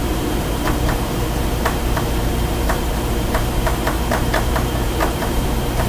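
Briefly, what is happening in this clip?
Whiteboard marker writing on a whiteboard: faint, irregular clicks and taps as letters and dots are written, over a low steady room hum.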